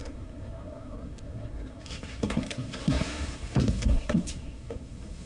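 A run of dull thumps and knocks in a small room, starting about halfway through, the loudest a little after three and a half seconds in.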